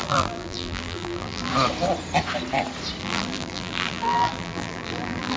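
Ducks calling softly: faint, short, scattered calls and clicks, with one brief clearer note about three and a half seconds in.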